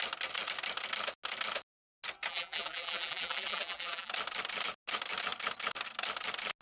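Typewriter keys clacking in quick runs of about seven strikes a second, broken by short pauses, as of words being typed out one after another.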